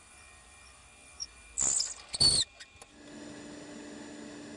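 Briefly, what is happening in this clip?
Wood lathe turning and drilling a small cherry blank, played back fast: a string of short, loud cutting and drilling bursts with high squeals and pitch sweeps.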